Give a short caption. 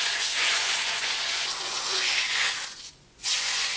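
Steady hissing noise in two stretches.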